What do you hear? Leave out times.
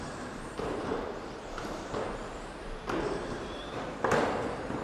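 Stock-class electric 1/10 touring cars racing on a carpet track, their motors giving a high whine that rises and falls as they pass. Several sharp knocks come through.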